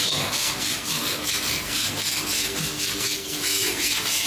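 Hand rubbing back and forth over a carpet stencil, working loose talcum powder through the cut-out lettering onto velvet cloth, in quick repeated strokes about four a second.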